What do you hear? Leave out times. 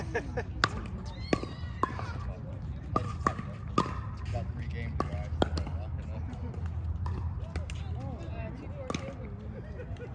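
Pickleball paddles hitting the hollow plastic ball and the ball bouncing on the hard court: many sharp pops at irregular intervals, with voices calling now and then.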